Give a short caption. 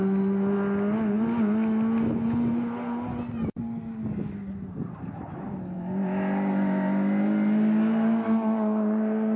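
Rally car engines held at high, nearly steady revs: one car takes a bend with a few brief wobbles in pitch.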